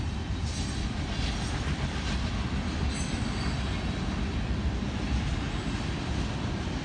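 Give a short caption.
Manifest freight train's cars, tank cars among them, rolling past steadily on steel wheels, with a few faint clicks.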